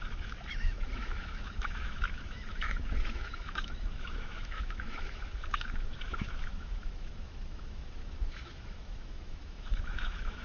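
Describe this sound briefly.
Water splashing and trickling along a kayak's hull as it is paddled, with small paddle splashes, over a steady low rumble.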